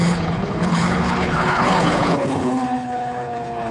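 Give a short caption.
Several racing cars' engines running hard on a circuit.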